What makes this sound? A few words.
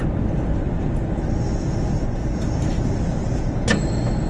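train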